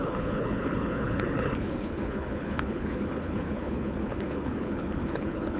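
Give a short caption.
Steady outdoor rumble of a railway yard with a faint engine hum.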